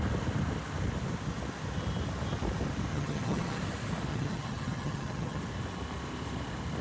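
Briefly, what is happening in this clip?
Wind rushing over the microphone of a moving motorbike, mixed with its engine and road noise.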